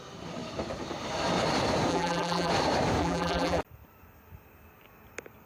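Three-car electric passenger train running past close by, a steady rush and rumble of wheels on rails that swells over about a second and a half, then cuts off abruptly a little over halfway through. A quieter background with a couple of faint clicks follows.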